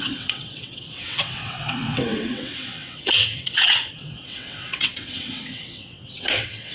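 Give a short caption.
A kitchen knife clinking and scraping on a stainless steel plate as soft roasted brinjal is cut open, with a scattering of sharp clinks among quieter scraping.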